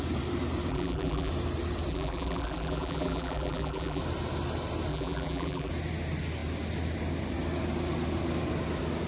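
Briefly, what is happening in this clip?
Combine harvester running steadily while it unloads threshed wheat through its unloading auger: a constant engine-and-machinery drone with the rush of grain.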